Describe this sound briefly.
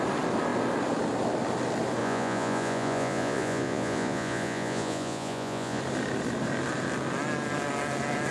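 Motorboat engine running steadily underway, with water rushing along the hull and spraying from the wake. There is a steady low drone and a higher whine that wavers in pitch.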